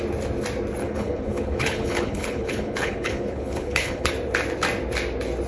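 A tarot deck being shuffled by hand: a steady, quick run of soft card flicks, about five or six a second.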